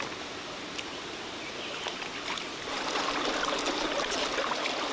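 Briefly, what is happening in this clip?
Shallow stream running over rocks, with splashing as hands wash red chilies and spring onions in the current, and scattered small clicks and knocks.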